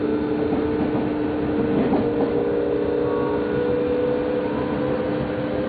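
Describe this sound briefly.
Osaka Loop Line electric commuter train running with a steady rumble.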